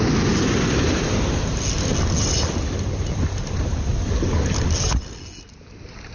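Wind buffeting the camera microphone over breaking ocean surf, a loud rushing roar that drops off sharply about five seconds in.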